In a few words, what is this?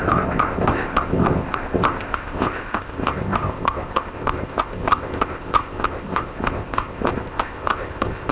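horse hooves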